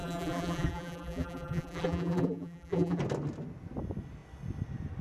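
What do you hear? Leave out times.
Truck engine running with a steady rumble.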